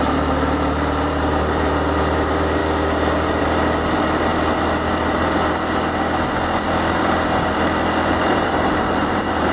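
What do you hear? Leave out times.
Honda Cross Cub CC110's small single-cylinder four-stroke engine running steadily under way, as heard by the rider, over a haze of wind and road noise.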